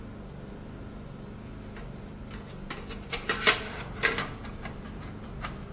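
Light metallic clanks and rattles from a forced-air heater's sheet-metal combustion chamber being handled and turned upright: a quick cluster of knocks about halfway through, the two loudest close together, then one small click near the end.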